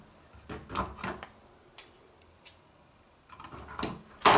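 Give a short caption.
Metal hand-handling noises.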